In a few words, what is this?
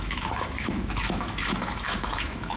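dog chewing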